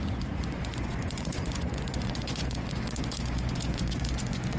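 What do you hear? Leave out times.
Fire of wood and green leafy branches burning in a metal barrel, crackling with many sharp pops.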